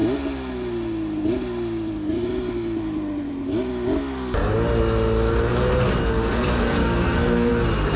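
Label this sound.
snowmobile engine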